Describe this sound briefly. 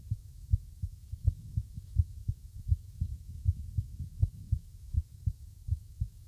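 Human heartbeat recorded close up.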